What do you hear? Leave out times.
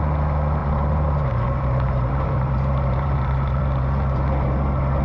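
Oliver 1655 tractor's six-cylinder engine running steadily while driving, loud and close.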